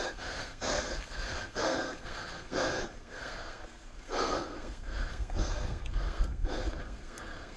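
A cyclist breathing hard and fast, about two heavy breaths a second, from the effort of pedalling uphill, with a low rumble building in the second half.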